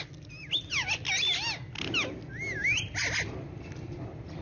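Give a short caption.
A flock of Alexandrine and rose-ringed parakeets squawking and screeching.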